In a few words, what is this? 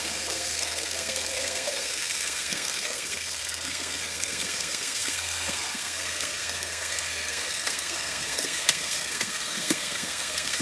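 hiss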